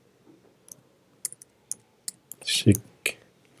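A few faint computer keyboard keystrokes, about six sharp clicks spaced unevenly, as a short word is typed.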